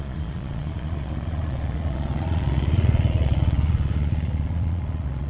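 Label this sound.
vehicle engine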